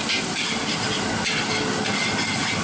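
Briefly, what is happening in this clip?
Fried rice with squid pieces sizzling in a hot steel wok, with a metal spatula repeatedly scraping and knocking against the pan as it is stir-fried.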